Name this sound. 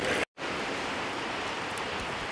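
rushing noise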